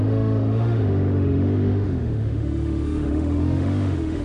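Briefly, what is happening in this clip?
Yamaha Warrior 350/366 quad's single-cylinder four-stroke engine running under throttle, its pitch rising and falling as it revs and eases off.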